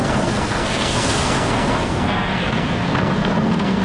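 Wind rushing over the microphone as a magnetic launch coaster train runs along its steel track at speed. It is a steady, loud rush with a low rumble underneath.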